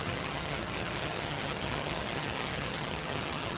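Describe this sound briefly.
Shallow, rocky mountain river rushing over boulders in small white-water cascades: a steady, even rush of water.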